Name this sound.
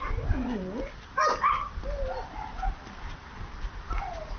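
animal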